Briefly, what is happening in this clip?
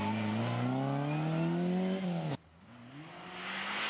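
Rally cars driven hard through bends one after another, engines revving high and dropping away again and again as the drivers lift off and shift gears. The engine note breaks off and changes suddenly a few times as one car gives way to the next.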